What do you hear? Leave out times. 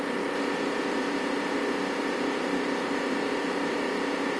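Steady machinery drone of a ship's engine room, thick with steady tones from running machinery.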